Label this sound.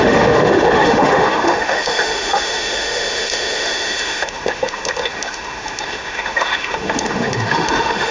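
scuba bubbles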